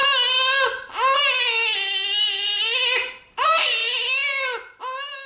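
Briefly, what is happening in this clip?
Newborn baby crying.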